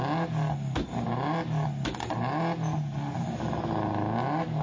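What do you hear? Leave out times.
Tuned Subaru Impreza's flat-four engine idling.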